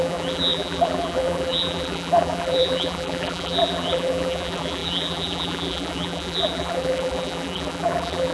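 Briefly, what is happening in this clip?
Forest ambience of birds calling over a steady hiss.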